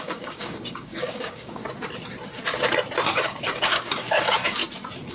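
A small cardboard CPU retail box being handled and its flaps worked open. It gives off a run of light scrapes, taps and rustles, with a cluster of sharper clicks about two and a half seconds in.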